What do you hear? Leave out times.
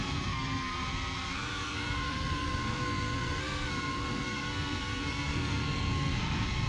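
Motors and propellers of a GEPRC CineLog 35 FPV cinewhoop drone whining, as picked up by the GoPro mounted on it. Several pitches move up and down together with the throttle, over a low wind rumble.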